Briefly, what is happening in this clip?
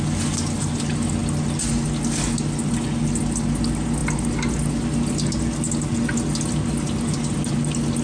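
Lathe single-point cutting an Acme thread under flood coolant, with the cut and the coolant pouring onto the screw.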